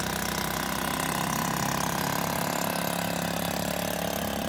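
Boat engine running at a steady speed, loud and even throughout.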